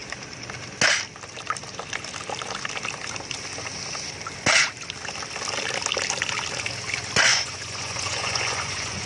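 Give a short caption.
Anest Iwata DDP-120B air-operated double-diaphragm paint pump running on test after a repair. It gives a sharp pop at each stroke.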